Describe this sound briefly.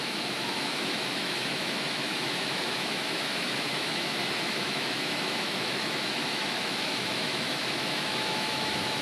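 WashTec automatic rollover car wash machine running over a car: a loud, steady rush with a faint thin whine in it, holding unchanged throughout.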